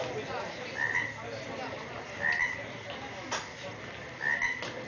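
A short, slightly rising chirping call, repeated about every one and a half to two seconds.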